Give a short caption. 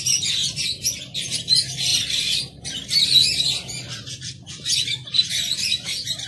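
Many small birds chirping continuously over a steady low hum.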